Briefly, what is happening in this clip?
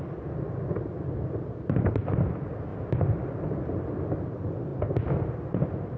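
Aerial fireworks shells bursting in the sky.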